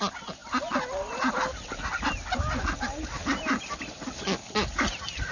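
A flock of ducks and chickens calling, many short quacks and clucks overlapping.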